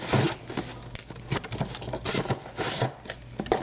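Cardboard box and plastic toy pieces rustling and clicking as a hand rummages inside the box, pulling the contents out.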